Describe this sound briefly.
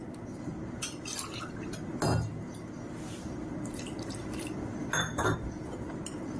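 Kitchen utensils clinking against a bowl while thick batter is thinned with water and mixed. There are several sharp clinks.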